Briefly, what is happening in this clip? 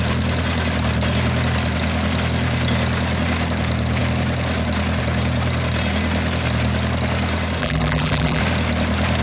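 Ferguson tractor engine running steadily while mowing, its low note pulsing slowly and evenly, over a steady hiss.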